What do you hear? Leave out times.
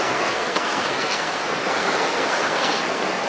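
Steady rush of surf and choppy inlet water, with wind on the microphone.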